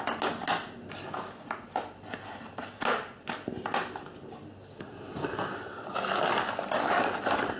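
Small cardboard firework packets being handled and set down on a tile floor, with a series of sharp taps and clicks. About six seconds in, the packaging in the cardboard box rustles and crinkles as the next items are rummaged for.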